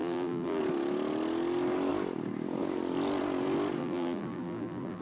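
SSR 125cc pit bike's single-cylinder four-stroke engine running under throttle at fairly steady revs, its note wavering slightly, then dropping away about four seconds in as the throttle eases off.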